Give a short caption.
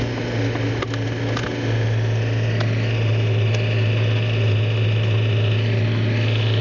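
Neuson 6003 excavator's diesel engine running steadily, with higher-pitched noise coming and going over the engine note.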